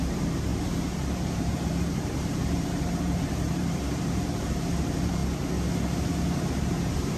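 Sea Ray powerboat's twin engines running steadily at cruising speed, with the rush of the churning wake behind the stern.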